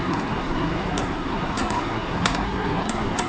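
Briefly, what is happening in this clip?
Computer keyboard keys and mouse buttons clicking one at a time, about a dozen separate clicks spread unevenly, over a steady low background hum.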